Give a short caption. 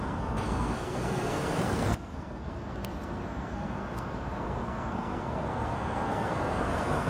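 Steady road-traffic rumble and hiss.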